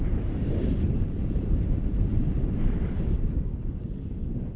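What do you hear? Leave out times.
Wind from a tandem paraglider's flight buffeting an action camera's microphone.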